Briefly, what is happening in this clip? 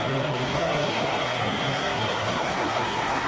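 Steady truck-like engine rumble from 1/14-scale RC construction vehicles at work, over a continuous noisy background.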